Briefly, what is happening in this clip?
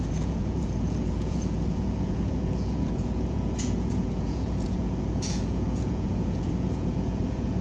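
Cabin noise of a New Flyer XN40 compressed-natural-gas city bus driving: the engine runs steadily under a constant rumble of road noise.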